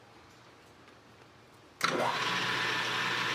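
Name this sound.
lathe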